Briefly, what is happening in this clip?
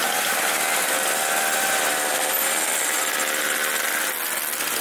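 A column of mopeds and motorcycles riding past, many small engines buzzing at once, their pitches rising and falling as the riders throttle and pass.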